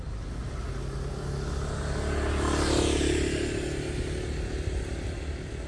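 A motor vehicle passing close by on the street: its engine and road noise swell to a peak about halfway through, with a falling pitch as it goes past, then fade away.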